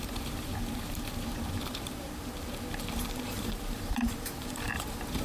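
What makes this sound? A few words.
seat cover handling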